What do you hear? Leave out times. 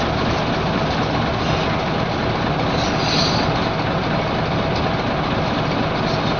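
Steady cabin noise inside a Scania L94UB Wright Solar single-deck bus on the move: an even low rumble of engine and road.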